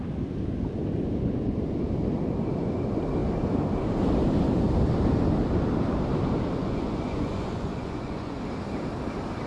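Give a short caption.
Ocean surf breaking and washing up a sandy beach, swelling and ebbing with each set of waves, with wind buffeting the microphone.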